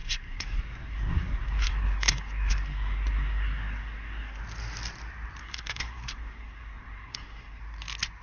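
Gardena 608 bypass secateurs snipping thin dry twigs: a string of sharp clicks and crunches as the blades close, with rustling of stems and leaves.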